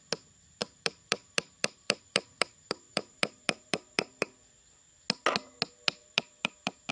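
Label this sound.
hammer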